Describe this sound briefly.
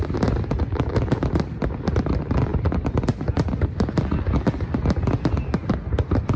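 Fireworks display: a dense, unbroken barrage of rapid, overlapping bangs and crackles.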